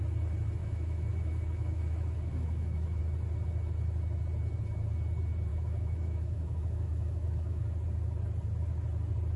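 Combine harvester's engine and unloading auger running steadily, heard from inside the cab as a loud, even low drone while grain is unloaded into a trailer.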